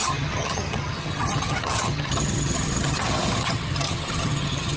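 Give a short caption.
Vintage Vespa scooter being kick-started: four hard kicks on the kickstart lever, each a short burst of the two-stroke engine turning over.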